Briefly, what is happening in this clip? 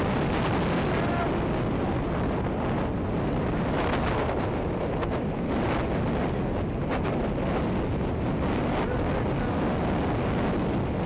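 Strong wind buffeting a phone's microphone: a loud, steady rumbling noise that swamps everything else.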